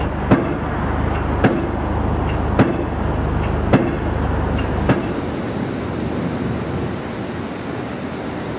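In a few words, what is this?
piling hammer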